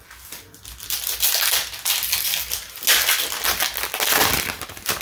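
Foil wrapper of a Chaotic trading card booster pack crinkling as it is handled and torn open, starting about half a second in and dying away just before the end.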